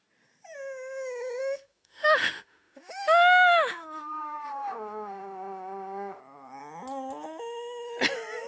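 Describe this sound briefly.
A dog howling in several long, wavering howls with its head thrown back.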